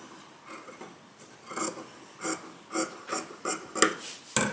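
Fabric being cut across with scissors: a series of short snips, about two a second, then a louder rustle near the end as the cut piece is handled.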